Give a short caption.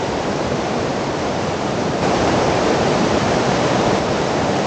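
Mountain creek rushing over rock cascades.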